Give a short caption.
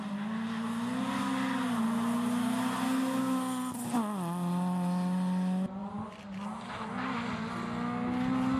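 Honda Civic rally cars' four-cylinder engines revving hard on a snowy stage, in several passes joined by cuts.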